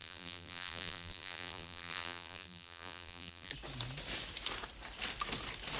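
Irregular footsteps on the forest floor, a string of short crunches and clicks, over a steady high insect drone.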